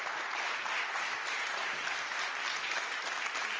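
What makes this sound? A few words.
audience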